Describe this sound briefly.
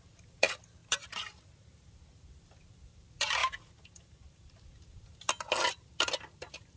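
Metal ladle and spoon scraping and clinking against an aluminium pot and a wok as stir-fried food is scooped and stirred.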